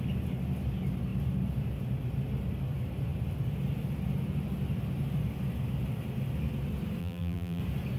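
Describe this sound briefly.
Steady mechanical rumble inside a broiler chicken house, from its ventilation fans and gas space heaters.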